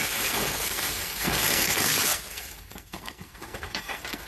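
Plastic wrapping crinkling and rustling as a cardboard box is pulled free of it, loudest for about a second in the middle, then quieter with a few light taps of the box being handled.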